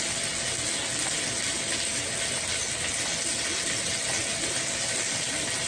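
Chicken breast pieces sizzling steadily as they sear in a hot frying pan.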